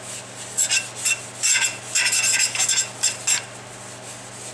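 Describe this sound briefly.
A paintbrush dipped and worked in a glass jar of soapy water, clinking against the glass, and brushed over the cylinder bores and valve seats of a Ford Model A engine block, in scattered scrapes and clicks.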